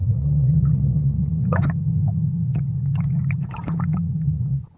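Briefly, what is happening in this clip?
Underwater rumble of water moving past the camera as the spearfisher swims upward, with scattered clicks.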